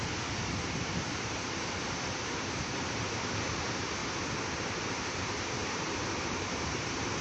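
Steady rushing of a tall waterfall, an even, unbroken noise of falling water.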